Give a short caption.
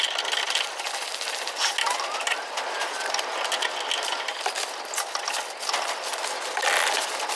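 Steel chuck key working the jaws of a large four-jaw lathe chuck.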